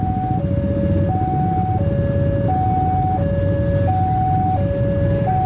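Railway level-crossing warning alarm sounding two alternating tones, low then high, each held about two-thirds of a second, over the steady low rumble of an idling diesel locomotive.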